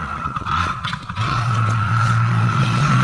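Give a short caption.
Small Yamaha dirt bike's engine: its rapid popping fades as the bike rides off.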